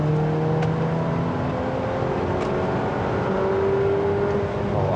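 Jeep Renegade 2.4's four-cylinder engine, heard inside the cabin, revving under acceleration at highway speed: its note climbs steadily, dips a little about a second in, then climbs again, the revs shooting up.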